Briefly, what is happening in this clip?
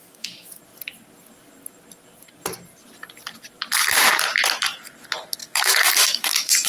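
Candy and chocolate-egg wrappers being unwrapped by hand: crinkling and tearing in two clusters of bursts, with a few sharp clicks between, over quiet pauses.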